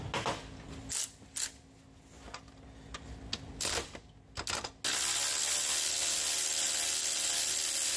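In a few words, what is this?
electric ratchet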